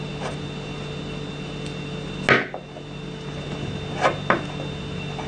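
Sanrenmu GB-704 folding knife with G10 scales being worked in the hands: a few light clicks, then one sharp metallic snap of the blade action about two and a half seconds in, and two more light clicks later on. A steady low hum sits underneath.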